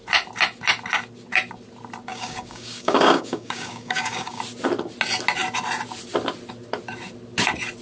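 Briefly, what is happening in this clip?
Kitchen knife chopping peeled potatoes on a wooden cutting board.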